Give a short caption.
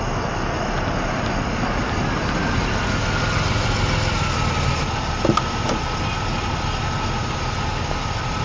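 Engine of a Toyota sedan idling steadily after pulling up.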